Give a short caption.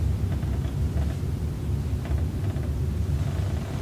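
Steady low room hum, with a few faint ticks and rustles of hands moving over a shirt.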